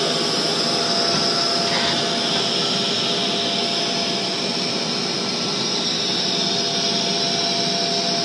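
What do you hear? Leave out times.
M1A1 Abrams tank on the move, its gas-turbine engine and running gear making a steady loud noise with a high whine.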